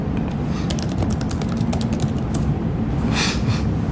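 Typing on a keyboard: a quick run of key clicks, followed by a short, louder rustle near the end.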